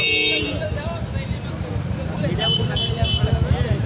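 Vehicle horn held loud and steady, cutting off about half a second in, then three short horn toots close together near three seconds in, over a crowd of voices.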